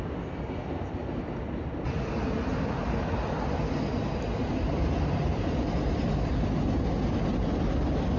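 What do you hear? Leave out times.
Trains running on an elevated railway.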